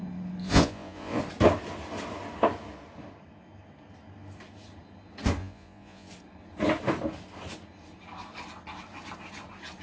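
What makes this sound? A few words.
kitchen utensils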